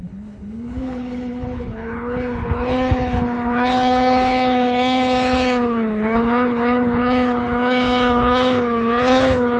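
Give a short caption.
Ski-Doo 600 RS race snowmobile's two-stroke engine running at high revs while water skipping across a river, its pitch held nearly level with small dips and rises as the throttle is worked.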